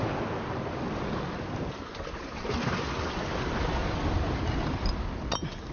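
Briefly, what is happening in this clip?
Small waves washing over a rocky shore, with wind on the microphone.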